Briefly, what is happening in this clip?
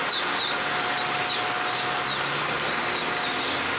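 Steady high-pitched insect drone with scattered short bird chirps.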